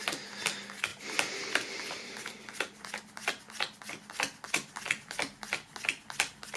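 Stack of card-like stickers being counted off one by one onto a wooden tabletop: a quick run of light taps and card slaps, about three a second.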